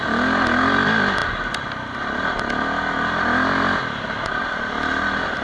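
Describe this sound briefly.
Dirt bike engine heard from on board, revving up and down as the bike rides a rough trail, with knocks and clatter from the bike over bumps.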